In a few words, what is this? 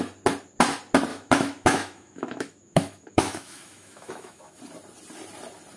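tapping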